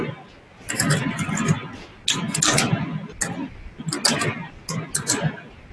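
Computer keyboard typing in irregular runs of keystrokes, as a username and password are entered to log in.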